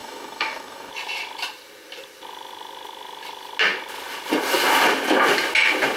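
Arrow shafts clicking and rattling against each other and the wooden tabletop as they are handled and laid down. A sharp click comes about three and a half seconds in, then a busier clatter near the end, over a faint steady tone.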